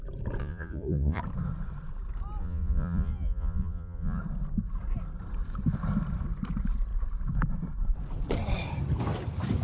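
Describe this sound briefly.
Muffled underwater sound picked up by a camera in a waterproof housing: a low, steady rumble of moving water with a few sharp clicks and knocks.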